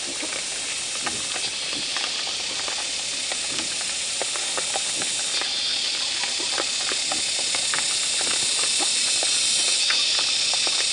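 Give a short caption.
A steady high hiss throughout.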